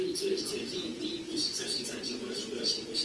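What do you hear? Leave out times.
Speech only: a man talking over a video call, played through the room's loudspeakers and picked up by the room microphone.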